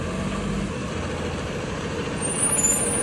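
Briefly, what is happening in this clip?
Heavy truck's engine running steadily at low speed, punctuated by several short, sharp air-brake hisses.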